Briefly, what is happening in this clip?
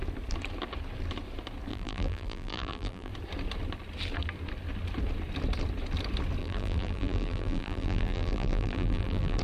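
Mountain bike riding over a dirt singletrack, heard from the rider's camera: tyres on dirt, with frequent sharp clicks and rattles over bumps and a steady low rumble of wind on the microphone.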